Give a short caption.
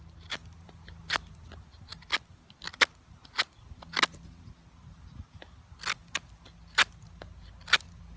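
Knife carving a tree-root spindle for a hand drill.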